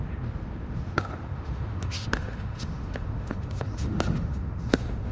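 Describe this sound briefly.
Pickleball rally: paddles striking the plastic ball with sharp pops.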